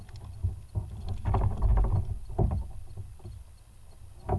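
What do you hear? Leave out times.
Knocks and rattles of a landing net and fishing gear being handled on a kayak, in a few short clusters.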